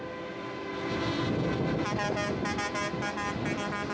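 A heavy truck driving past, its engine and tyres growing louder, then from about halfway a vehicle horn sounding in quick repeated short toots, several a second.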